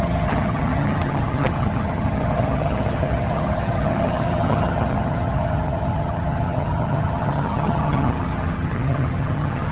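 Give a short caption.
Aston Martin DBX's twin-turbo V8 idling steadily.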